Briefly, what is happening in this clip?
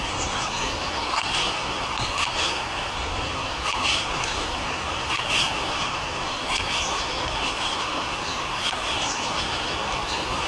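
Knife cutting a potato on a wooden board.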